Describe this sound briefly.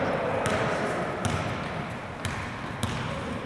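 Basketball bouncing on a gym floor.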